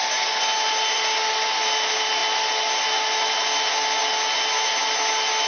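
DeWalt portable band saw running at a steady speed with a steady motor whine, cutting through a steel bar fed into its blade by hand.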